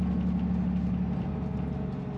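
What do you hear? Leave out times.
BMC Procity city bus's Cummins ISB Euro 5 turbo diesel heard from inside the cabin while riding.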